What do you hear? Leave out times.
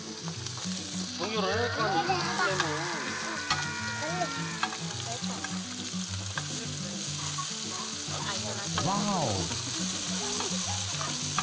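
Sliced pork sizzling steadily on a grill pan over a portable gas stove, with a few clicks as tongs and chopsticks turn and pick up the pieces.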